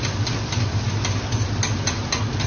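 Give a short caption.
Garlic fried rice sizzling on a steel teppanyaki griddle while two metal spatulas scrape, chop and toss it, with frequent sharp clacks of the spatulas against the plate, over a steady low hum.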